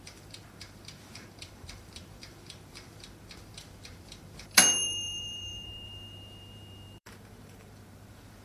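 Oxone 18-litre toaster oven's wind-up timer ticking about four times a second, then its bell dings once about four and a half seconds in and rings on, fading: the timer has run out and the toast is done.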